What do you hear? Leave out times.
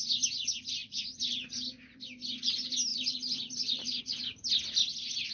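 A flock of small birds chirping and twittering in a rapid, continuous chatter, over a low steady hum.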